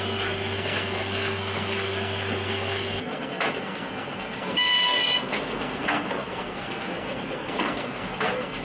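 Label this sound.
binding machine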